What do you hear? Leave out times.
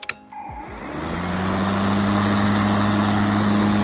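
A Craftsman 20-inch cordless battery lawn mower: a few clicks as it is handled.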